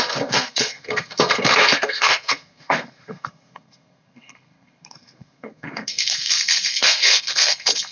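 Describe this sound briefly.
Hockey card packs being torn open and their wrappers crinkled as the cards are pulled out: quick ripping and rustling in two spells.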